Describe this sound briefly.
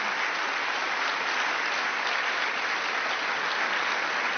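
A large audience applauding steadily.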